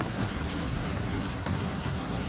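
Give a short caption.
A stream running steadily.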